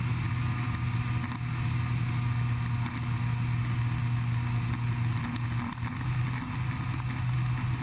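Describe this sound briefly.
ParkZone Radian RC glider's electric motor and spinning propeller, heard from on top of the wing in flight.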